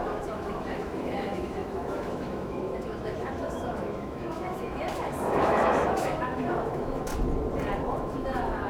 Central, Berlin Mitte - yard ambience
Hinterhof, entrance area of Central cinema
(Sony PCM D50)